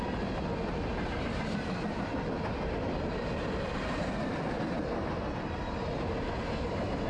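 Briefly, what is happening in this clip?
A long freight train passing at a level crossing.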